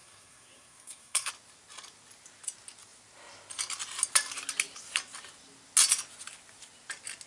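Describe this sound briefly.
Irregular metallic clinks and clatter as a metal mounting bracket is handled and fitted onto a new Genteq furnace blower motor.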